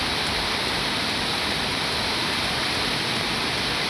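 Flash-flood water in a swollen forest stream rushing over rocks: a steady, loud rush of water.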